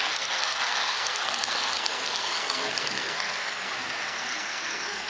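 HO scale model passenger train rolling past close by: its metal wheels running on the track make a steady rushing noise with faint rapid clicks.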